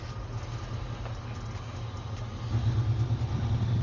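In-cab engine and road noise of a 1968 Chevrolet C10 pickup on the move: a steady low drone that grows louder about two and a half seconds in and holds there.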